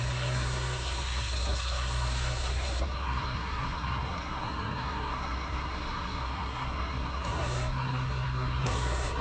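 Pressure washer running: its engine hums steadily while the lance sprays in a loud hissing jet for about three seconds. The spray then stops and the engine keeps running alone, with the jet coming back in two short bursts near the end.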